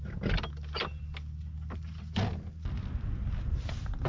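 Truck camper's rear entry door being unlatched and opened: a thump about half a second in, a sharp latch click at one second and another thump a little past two seconds, over a low steady rumble.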